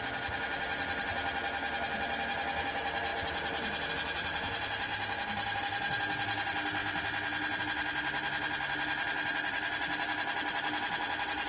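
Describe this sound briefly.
Electric soybean dehulling machine running, with a steady hum and a fast, continuous rattle as soaked soybeans are fed through it, split and stripped of their skins.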